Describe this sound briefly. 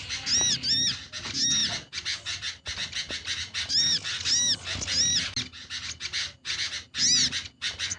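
Bird-lure recording of small garden birds mixed together (olive-backed sunbird, bar-winged prinia, sooty-headed bulbul and sirtu), calling busily.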